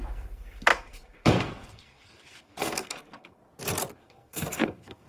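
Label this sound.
stall door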